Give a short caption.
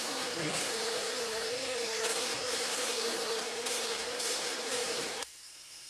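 Shop vacuum running at full power, drawing air through a homemade cyclone separator on a plastic barrel: a steady motor whine over rushing air, with several brief louder surges.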